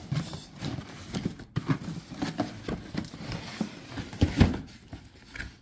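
Cardboard toy box being handled and turned over: irregular light knocks and bumps, with one louder thump about four seconds in.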